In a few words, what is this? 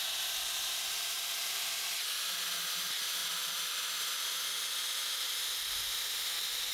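angle grinder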